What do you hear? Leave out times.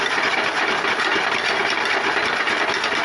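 Cooked rice being stir-fried in a steel pan: it opens with a short rush as the rice is tipped into the hot oil.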